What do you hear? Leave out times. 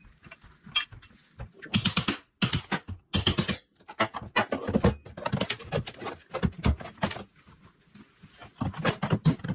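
Old wooden door casing being pried and pulled off the wall around a doorway.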